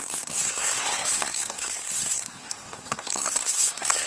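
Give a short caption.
A fishing reel being cranked in long spells as a hooked fish is reeled in to the kayak, its gears whirring steadily, with wind and choppy water washing against the hull.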